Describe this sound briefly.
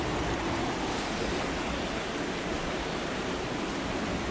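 Steady, even rush of fast-flowing canal water.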